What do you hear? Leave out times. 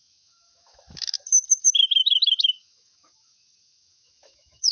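Brown-chested jungle flycatcher singing.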